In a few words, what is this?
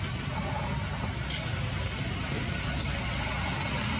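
traffic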